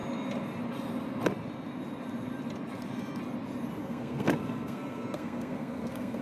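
Steady engine and road hum inside a moving car's cabin, with two short clicks, about one and a half seconds in and again three seconds later.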